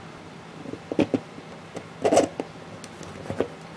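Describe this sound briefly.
Handling noise as 3D-printed plastic parts and metal RC shock absorbers are fitted together by hand: scattered small clicks and knocks over a steady hiss.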